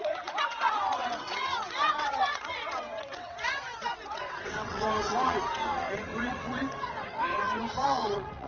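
Many overlapping voices talking and calling out at once: crowd chatter.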